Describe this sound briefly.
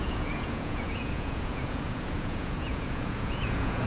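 Birds chirping in short scattered calls over a steady hiss and low rumble from the keychain camera's small microphone.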